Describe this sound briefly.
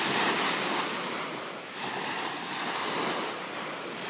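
Small ocean waves washing onto the beach.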